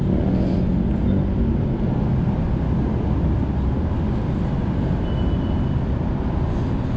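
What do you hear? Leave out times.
Steady low rumble of road traffic and vehicle engines.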